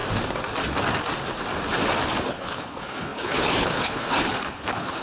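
A tractor-trailer tarpaulin rustling, crackling and flapping as it is handled and spread out, in uneven gusts of noise.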